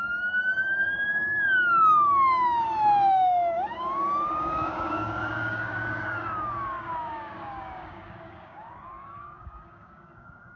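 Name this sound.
fire truck siren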